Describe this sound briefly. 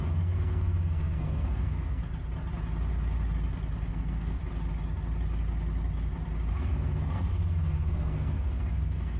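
Harley-Davidson Milwaukee-Eight 107 V-twin of a 2020 Road Glide running loud through baffled SharkRoad 4-inch slip-on mufflers, freshly started and idling, with a few throttle blips along the way.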